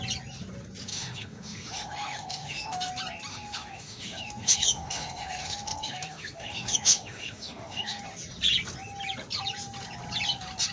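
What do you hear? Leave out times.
Rabbits crunching corn from a clay bowl: irregular sharp crunches and crackles.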